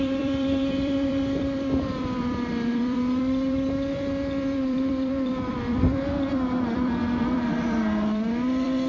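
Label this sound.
boat engine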